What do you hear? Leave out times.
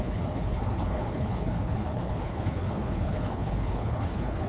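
Automatic car wash air-dryer blowers running with a steady loud roar and a faint held whine, heard from inside the car.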